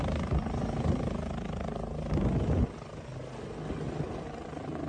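Helicopter sound: rotor blades chopping over the running engine, with a rapid beating that eases about three seconds in to a slightly quieter, steadier run.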